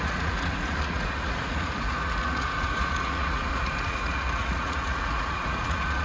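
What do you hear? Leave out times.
HO scale model freight train rolling along the track, with a steady mechanical whine and rattle of running gear and wheels on rail.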